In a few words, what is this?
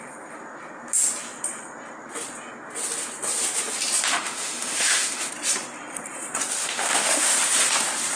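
paper rustling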